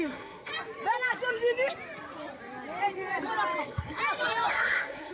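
A crowd of schoolchildren playing, many young voices talking and calling out over one another.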